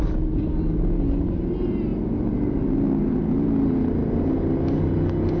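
Car engine and road noise heard from inside a moving car: a steady, loud low drone.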